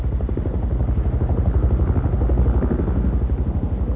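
Bell UH-1 Huey helicopters' two-bladed main rotors thudding in a fast, even beat, about ten beats a second, as the helicopters lift off and fly low overhead.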